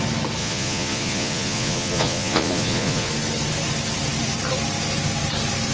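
Meat and vegetables sizzling and hissing in a hot wok over a gas burner, with a metal spatula clinking against the wok twice about two and a half seconds in.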